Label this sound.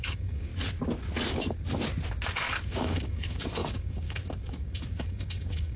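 metal parts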